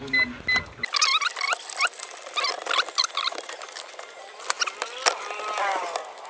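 Plastic squeaking and clicking as a 10-inch Android head unit, still in its protective film, is pushed and fitted into the plastic dashboard fascia: many short clicks mixed with brief squeaks.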